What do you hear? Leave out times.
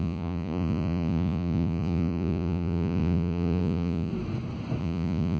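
Volvo B5RH hybrid city bus heard from a passenger seat while under way: a steady drivetrain and road rumble.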